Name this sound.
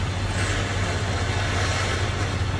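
cutting torch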